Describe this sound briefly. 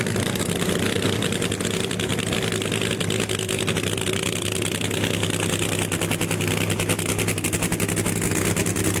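Drag-racing funny car engines running steadily at idle, a deep even engine note with no full-throttle launch.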